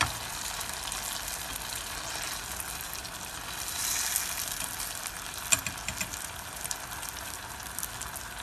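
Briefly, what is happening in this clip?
Hot oil sizzling as turon, banana spring rolls filled with sugar, deep-fry in a small pot.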